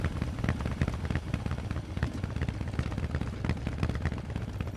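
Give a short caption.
Harley-Davidson Forty-Eight's 1200 cc V-twin through loud Vance & Hines exhausts, ticking over at idle with an uneven beat.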